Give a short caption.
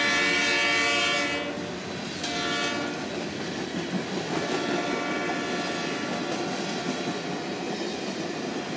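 Multi-chime locomotive horn blowing several long blasts and one short one as a train approaches.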